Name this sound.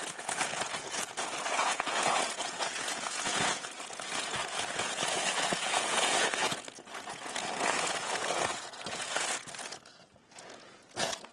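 tissue paper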